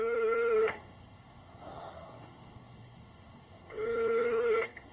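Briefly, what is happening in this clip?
Telephone ringback tone of an outgoing call.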